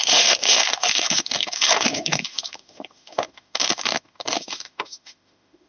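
Foil wrapper of a football trading-card pack being torn open and crinkled for about three seconds, followed by scattered light clicks and rustles.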